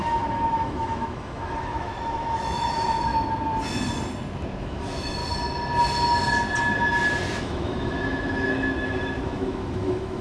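Thalys high-speed trainset rolling past along a station platform, its wheels squealing on the rails in several steady high tones that fade and return over the rumble of the running gear.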